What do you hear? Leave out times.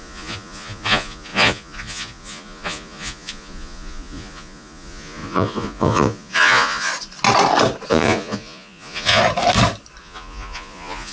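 Table knife spreading margarine across a slice of crusty homemade bread.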